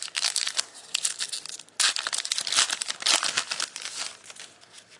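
Wrapper of a trading card pack torn open and crinkled by hand, a dense crackling that is loudest in the middle and dies away near the end.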